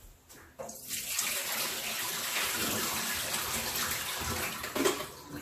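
Warm vinegar-and-water descaling solution poured out of an electric kettle into a sink, a steady rush of water starting about half a second in and stopping about four and a half seconds in.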